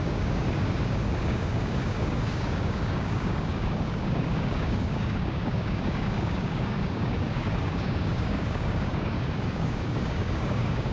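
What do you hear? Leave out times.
Car driving along a road, a steady rumble of tyres and engine with wind rushing over the microphone.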